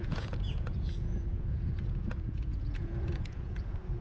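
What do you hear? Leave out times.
Wind buffeting the microphone on a moving bicycle, with a steady hum and a few light clicks and rattles.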